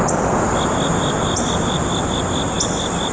Soundscapes > Urban
AMBSubn-Summer Under the Bridge onto the Island, overhead traffic, crickets birdsong 630AM QCF Gulf Shores Sony IC Recorder
Underneath the Main Bridge onto the Island, Gulf Shores, Alabama. Overhead traffic, morning crickets and birdsong. Summer Morning.
Traffic, Morning, Birdsong, Summer, Bridge, Crickets, Island